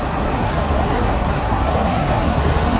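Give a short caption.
City street ambience of passing traffic.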